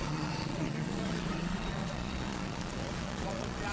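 Road traffic: a steady engine hum from passing vehicles, with faint voices underneath.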